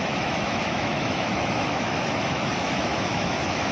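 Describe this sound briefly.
Fast mountain river rushing over rapids.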